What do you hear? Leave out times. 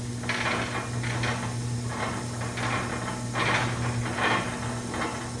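Semi-automatic pallet stretch wrapper running, with a steady electric motor hum and frequent irregular clicks and clatter from its drive.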